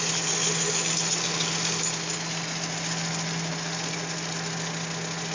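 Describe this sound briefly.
Skid-steer loader's engine running steadily with a strong low hum, while its hydraulic hedge-trimmer head cuts through a hedge.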